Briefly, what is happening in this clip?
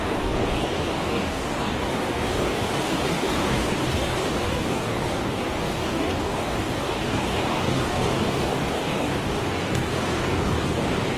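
Ocean surf breaking and washing over a rocky shoreline.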